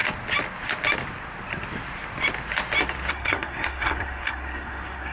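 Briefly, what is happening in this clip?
Sharp plastic clacks from an Adventure Force pump-action water gun being pumped and fired.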